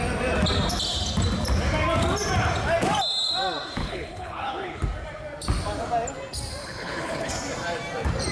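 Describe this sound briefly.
Basketball game in a gym: a ball bouncing on the hardwood and players' voices, echoing in the large hall.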